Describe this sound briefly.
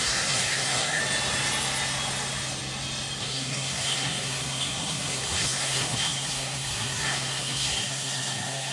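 Twin rear-mounted turbofan engines of a Bombardier Challenger 300-series business jet, running with a steady high whine at low power.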